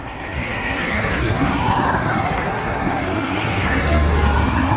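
Quad bike engine racing around nearby, its note rising and falling with the throttle as it gets steadily louder.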